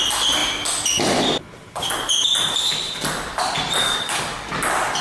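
Table tennis ball being hit back and forth in a rally: repeated sharp, ringing pings of the ball off the bats and the table, with a short pause about one and a half seconds in.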